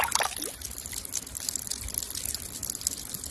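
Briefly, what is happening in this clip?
Water pouring from the open end of a pipe onto rocks, a steady trickle with several brief louder splashes as a hand breaks the stream.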